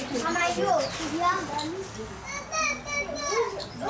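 Several people talking, among them high-pitched child voices.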